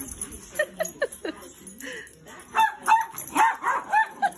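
Small dogs yapping in play: a few short high barks about a second in, then a quicker run of yaps through the second half.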